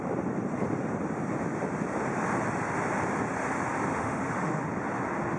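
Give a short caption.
Steady rush of moving river water mixed with wind buffeting the microphone.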